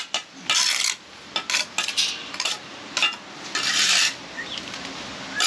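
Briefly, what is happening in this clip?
Steel bricklaying trowel clinking and tapping on bricks and scraping mortar as facing bricks are laid: many sharp taps throughout.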